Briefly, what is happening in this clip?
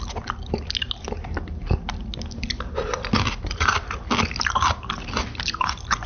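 Close-miked crunching and chewing of fried chicken with a crisp, powder-seasoned coating (BHC Bburinkle): irregular crackles of the crust between bites, with wet chewing.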